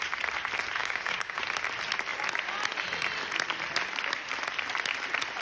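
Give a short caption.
Theatre audience applauding, a dense, even clapping that holds steady.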